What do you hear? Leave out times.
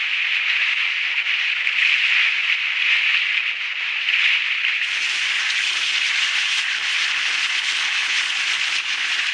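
Water rushing and spray hissing past a kayak moving fast under kite power, with crackling splashes. The tone shifts abruptly a few times.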